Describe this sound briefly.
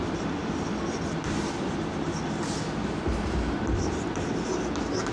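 Chalk writing on a blackboard: scratchy strokes with scattered sharp taps as the letters are formed, over a steady low hum.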